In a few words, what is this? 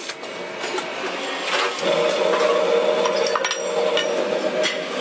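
arc welding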